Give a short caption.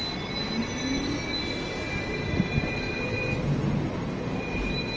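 Hong Kong double-deck tram's steel wheels squealing on the rails as the car runs round a curve, several high thin tones coming and going over the rumble of the moving tram.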